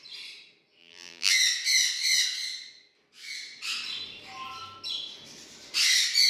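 Parrots calling in shrill, high-pitched bursts: once about one and a half seconds in, again around four seconds, and again near the end, with a short lower whistle just before the five-second mark.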